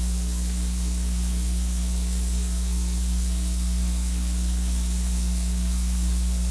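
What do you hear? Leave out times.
Steady electrical hum under a constant hiss, with no programme sound.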